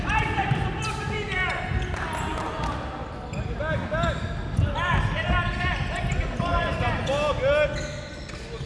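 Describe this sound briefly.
Sneakers squeaking on a hardwood basketball court in many short chirps, heaviest in two flurries, over the low thuds of a dribbled basketball and running feet.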